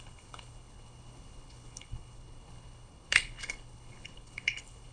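Light clicks and taps of small plastic and metal spinning-reel parts being handled and fitted together as the spool is slid onto the reel, with one sharper click a little over three seconds in and a few smaller ones after it.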